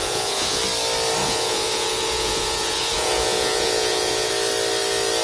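Electric dog grooming clippers with a #40 blade switched on and running steadily, used to trim the hair between a small dog's paw pads.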